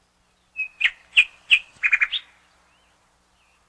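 A bird chirping faintly: four short high chirps about a third of a second apart, then a quick run of four, followed by a few fainter twitters.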